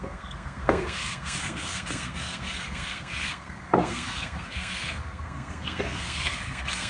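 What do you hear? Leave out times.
Chalk rubbing and scratching on a blackboard in several stretches.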